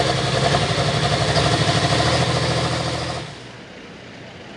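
Pulling tractor's diesel engine running loud and hard with a fast, even firing pulse, then throttled back sharply about three and a half seconds in to a much quieter, steady low rumble.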